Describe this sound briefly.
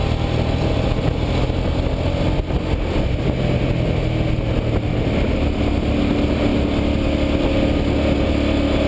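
Hyosung GV650i Aquila's V-twin engine running under way, its note rising and falling several times with the throttle through the bends, over steady wind noise on the microphone.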